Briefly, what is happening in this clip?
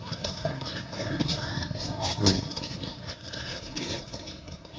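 Men's voices talking and calling out over a low steady hum, with a few sharp knocks.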